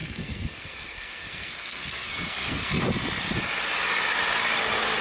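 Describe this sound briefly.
Ford Ranger Raptor pickup with its 2.0-litre twin-turbo diesel driving past on a grassy dirt track.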